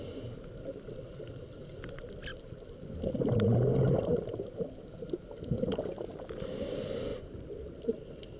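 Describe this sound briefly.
Underwater sound of a scuba diver breathing through a regulator.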